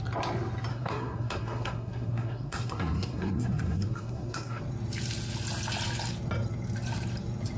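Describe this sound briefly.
Kitchen handling sounds.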